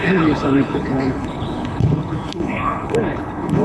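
A football struck hard once for a set-piece delivery: a single sharp thud about two seconds in, amid shouting voices.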